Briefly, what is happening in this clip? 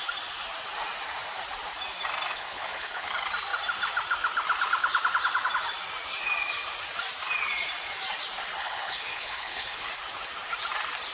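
Bird calls over a steady high insect-like drone.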